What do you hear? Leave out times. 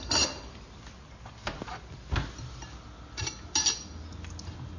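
A metal spoon scooping cream cheese out of a small metal pan into a ceramic bowl, clinking sharply against the pan and bowl.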